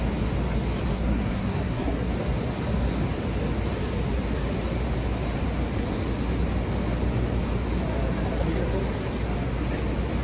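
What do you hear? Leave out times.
Steady low rumble of city street traffic, with faint voices mixed in.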